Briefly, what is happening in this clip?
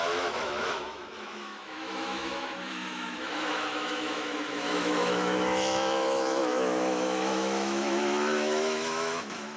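Open-cockpit sports-prototype race car's engine at high revs.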